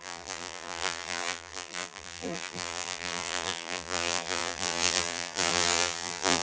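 White packing paper being crumpled and rustled by hand as a plant parcel is unwrapped: continuous crinkling and crackling, loudest in a burst near the end.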